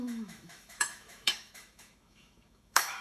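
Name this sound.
hum and dishes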